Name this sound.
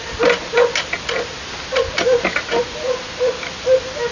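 dog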